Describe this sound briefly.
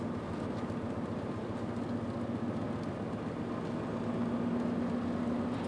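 Car driving steadily on a city road, heard from inside the cabin: an even engine hum and tyre noise.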